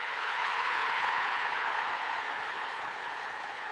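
A steady rushing noise swells over the first second and then slowly eases off.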